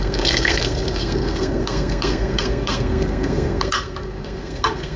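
Cornstarch-and-water slurry poured into a pot of simmering braised beef stew to thicken it, followed by a few sharp clicks and taps against the pot, over a steady hum.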